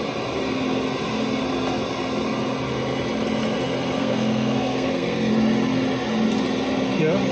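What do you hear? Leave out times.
A steady low electric hum from a running motor, swelling and easing slightly.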